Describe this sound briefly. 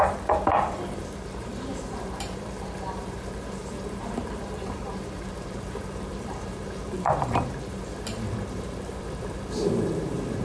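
Light clinks of a small stem shot glass against small dishes as it is dipped and set down.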